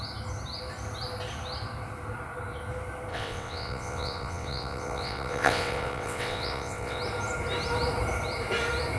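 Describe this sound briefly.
Birds calling in repeated short runs of falling chirps over a low rumble and hum that grow slowly louder as a Joban Line E531-series electric train approaches at a crawl.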